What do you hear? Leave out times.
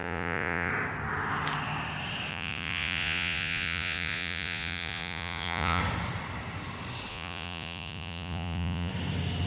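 Freight train of covered grain hopper cars rolling along the track: a steady rumble and rattle of steel wheels on the rails.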